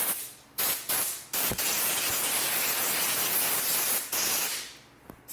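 Compressed-air blow gun hissing in blasts as it blows dust, hair and threads out of the underside of an industrial sewing machine: two short blasts, then one long blast of about two and a half seconds that stops just over four seconds in.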